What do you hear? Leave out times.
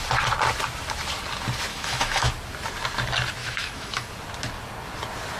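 Leatherworking hand sounds on a workbench: irregular light clicks, taps and rustles of leather and small metal hand tools being handled.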